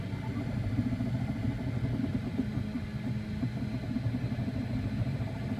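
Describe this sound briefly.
3D printer at work: its stepper motors whir and buzz in short, constantly shifting runs as the print head traces each layer of the tire, with a steady hum beneath.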